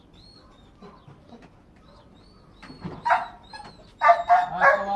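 A dog barking: a few short barks about three seconds in, then a rapid run of louder barks near the end, at a quad bike it dislikes. Faint bird chirps come before the barking.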